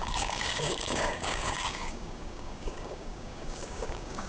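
Close-up biting into a mouthful wrapped in a dry sheet of roasted seaweed (gim): a crisp crunching crinkle starting about half a second in and lasting about two seconds, then softer chewing with small clicks.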